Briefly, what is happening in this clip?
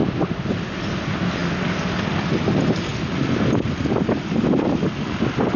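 Wind buffeting the microphone of a camera on a moving bicycle, an uneven low rumble over the steady hum of street traffic.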